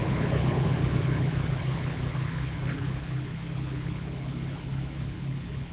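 A motor engine running steadily at idle, a low hum that eases slightly toward the end.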